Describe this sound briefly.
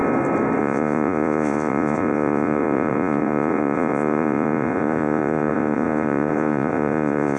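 Airbus A320 in flight, heard from inside the cabin: a steady engine and airflow drone with a few constant humming and whining tones running through it.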